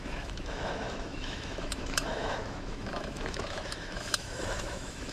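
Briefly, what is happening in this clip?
Mountain bike riding over a dirt trail: steady tyre and wind noise with a low rumble, the bike rattling over the rough ground and a few sharp clicks.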